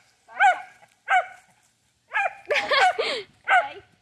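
A dog barking in short, high-pitched barks, about seven of them, coming faster in the second half: excited barking while it waits for a thrown toy.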